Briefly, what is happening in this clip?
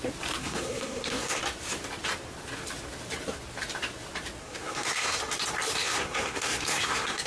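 A clear plastic disposable piping bag crinkling in several bursts as it is handled and a metal piping tip is pushed into it.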